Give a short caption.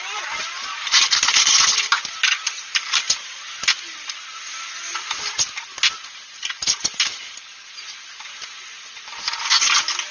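Masking tape (FrogTape) being pulled off its roll and pressed down onto a wooden sideboard.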